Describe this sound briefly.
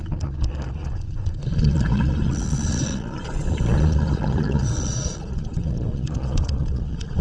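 Scuba diver breathing underwater through a regulator.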